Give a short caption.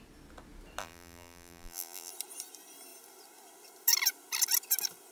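Small precision screwdriver turning screws out of a Dell XPS 15 9510 laptop's aluminium bottom panel.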